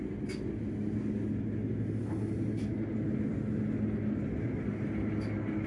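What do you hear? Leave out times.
Class 08 diesel shunter's English Electric six-cylinder engine running as the shunter moves the coupled steam locomotive, growing steadily louder as it draws near.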